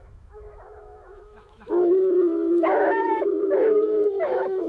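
A pack of hunting hounds baying in chorus on the trail of game. Faint at first, the baying turns loud about two seconds in, with several long, overlapping howled notes.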